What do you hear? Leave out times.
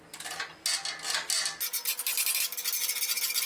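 Socket ratchet clicking in quick runs as nuts are tightened onto an exhaust flange's spring bolts.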